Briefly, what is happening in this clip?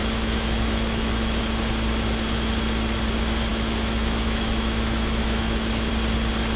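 Steady electrical hum with a constant hiss, unchanging throughout, with no other sound.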